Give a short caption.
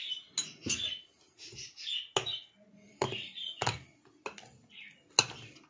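Metal spoon clinking and scraping against a ribbed glass bowl while stirring thick batter.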